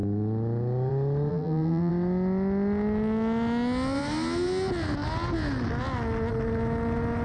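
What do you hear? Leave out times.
A single vehicle engine idles, gives a quick rev.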